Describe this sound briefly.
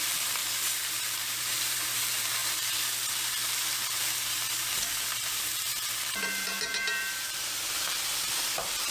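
Venison heart frying in a hot cast-iron skillet.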